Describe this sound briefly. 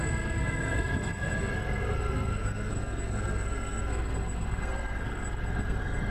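Aérospatiale Gazelle helicopter heard from inside its cabin: a steady low rumble of rotor and engine with a high, steady turbine whine above it, as it hover-taxis in to a concrete helipad.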